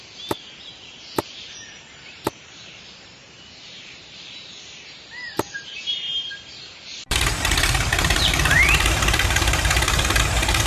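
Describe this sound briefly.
A tractor engine running steadily in two stretches, with birds chirping over it; between them come two short loud bursts of noise early on and a few sharp clicks in a quieter stretch.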